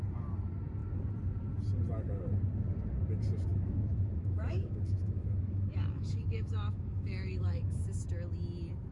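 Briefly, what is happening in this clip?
Steady low rumble of road and engine noise inside a moving car's cabin, under people talking.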